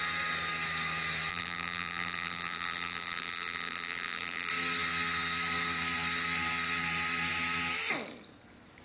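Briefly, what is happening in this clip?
Air sander spinning at steady speed with a whine and hiss, feather-edging chipped paint on a car body.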